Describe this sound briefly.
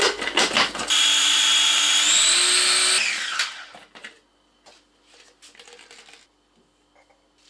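Small electric food processor chopping garlic, parsley and basil with olive oil: a few knocks as it is handled.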